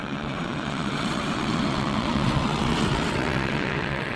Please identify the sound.
Soundscapes > Urban
Car passing by 17
car, city, driving, tyres